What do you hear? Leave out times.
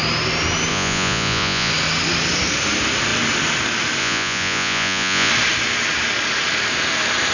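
Ford 6600 pulling tractor's 6.6-litre Ford engine running hard through a pull.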